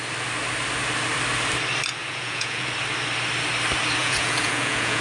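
Steady fan-like hum and hiss that grows slightly louder, with a single sharp click about two seconds in.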